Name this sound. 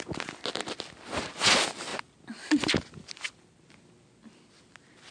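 cat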